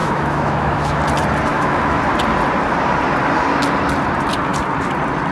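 Steady rushing noise of a bicycle rolling along an asphalt trail, with scattered light ticks.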